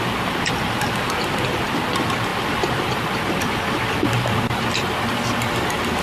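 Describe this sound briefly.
Close-miked chewing of crispy fried chicken, with many small wet mouth clicks and lip smacks scattered over a steady hiss.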